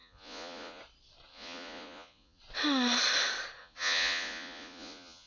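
A woman breathing audibly: two breathy breaths, a short voiced sigh about two and a half seconds in that drops in pitch and then holds, then another breath.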